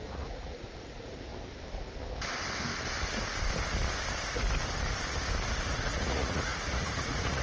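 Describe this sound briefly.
Muddy flash-flood water pouring over a rocky ledge as a waterfall.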